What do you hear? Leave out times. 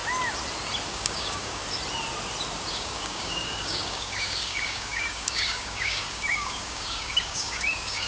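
Several forest birds calling and singing.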